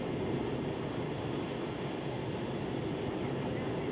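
Aircraft jet engine running steadily: a constant loud rush with a thin, steady high whine above it.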